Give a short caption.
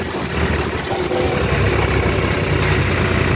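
New Holland 3630 tractor's three-cylinder diesel engine running under way, heard from the driver's seat. It runs steadily, with the throttle easing off briefly a couple of times.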